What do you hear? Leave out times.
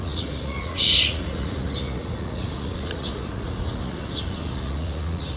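Birds chirping.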